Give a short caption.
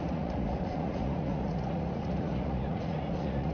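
CTA rapid-transit train running through a subway tunnel: a steady rumble of wheels on rail over a constant low motor hum, with scattered clicks from the track.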